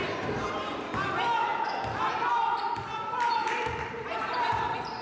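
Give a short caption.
Indoor basketball game: a basketball dribbled and bouncing on a hardwood gym floor, with players, bench and spectators calling and shouting, all echoing in the hall.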